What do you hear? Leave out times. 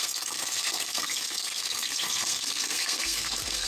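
Whole spices (bay leaves and cinnamon sticks) sizzling and crackling steadily in very hot oil in an aluminium pot.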